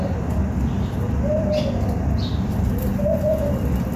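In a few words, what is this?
dove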